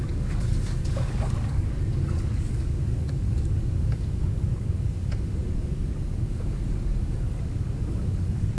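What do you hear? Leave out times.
Steady low rumble of wind on the microphone, with a few brief faint sounds over it.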